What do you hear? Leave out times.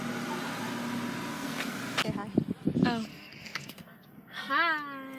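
Steady outdoor car and street noise beside a parked car, with faint voices. After a sudden cut it drops to a quiet car cabin.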